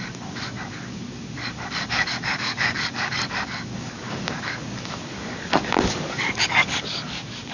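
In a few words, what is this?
dog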